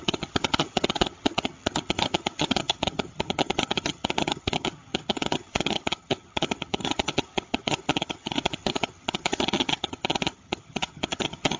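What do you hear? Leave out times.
Three Robo-Eagle barrage candles firing at once, a dense, continuous stream of rapid small pops as shot after shot launches.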